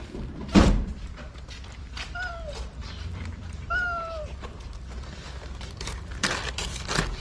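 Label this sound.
cat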